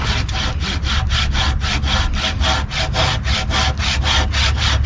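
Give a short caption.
Surform-style rasp plane (a plane with a grater-like face instead of a blade) scraping across a wooden bench top in quick, even back-and-forth strokes, shaving it flat.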